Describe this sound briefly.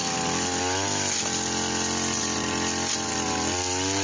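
Backpack brush cutter engine running at high speed. Its pitch keeps dipping and recovering as the cutting head works through grass.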